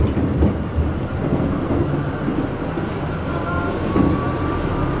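Tram running along its track, heard from inside the car: a steady low rumble of wheels on rails and running gear, with a faint thin whine coming and going in the middle.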